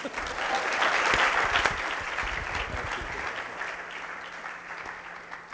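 Audience applauding: the clapping comes in at once, is loudest after a second or two, and then gradually dies away.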